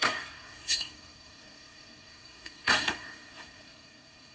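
Steel throwing knives hitting a wooden target board: two sharp strikes about two and a half seconds apart, each with a short metallic ring, and a lighter ringing clink shortly after the first.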